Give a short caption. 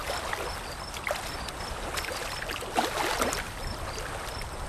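Water splashing and lapping against the hull of a boat moving along a calm river.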